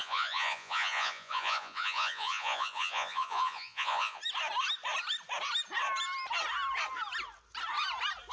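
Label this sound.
dog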